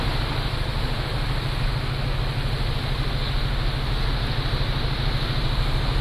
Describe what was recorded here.
Sound of the waves, Small fishing village, In front of the temple, Facing the sea